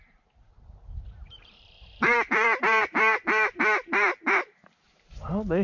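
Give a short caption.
Mallard duck call blown by a hunter.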